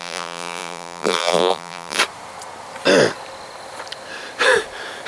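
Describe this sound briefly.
A person breathing hard in irregular gasps and coughs while walking through grass.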